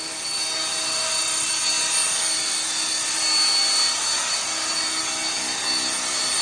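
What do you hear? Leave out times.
Electric radio-controlled model helicopter (Esky Belt-CP) hovering: the steady high whine of its electric motor and gears with the whir of the rotor blades.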